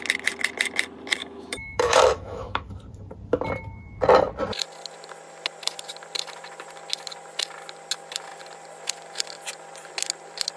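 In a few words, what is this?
knife chopping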